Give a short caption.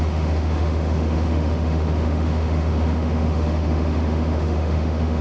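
Large band sawmill running steadily while its blade cuts lengthwise through a big log: a loud, even machine drone with a deep hum underneath.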